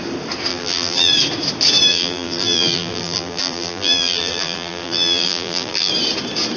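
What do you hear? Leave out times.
Small birds calling.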